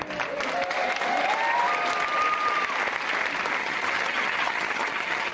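Theatre audience applauding steadily, a dense patter of clapping. Over the first half, a single voice rises in pitch and holds, a cheer from the crowd.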